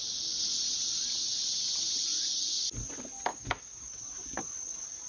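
A dense chorus of insects, a loud steady high buzz. About three and a half seconds in come a few sharp knocks and taps, from a hand brush being worked over wooden steps.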